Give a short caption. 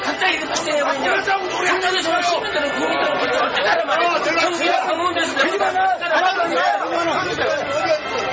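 Loud, overlapping talk: several people speaking over one another at close range, with no single voice standing out.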